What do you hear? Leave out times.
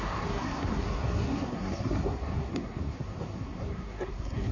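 A train running on the rails close by.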